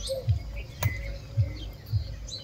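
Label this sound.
birds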